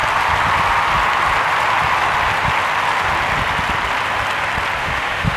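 Applause from an audience, steady and easing off slightly toward the end.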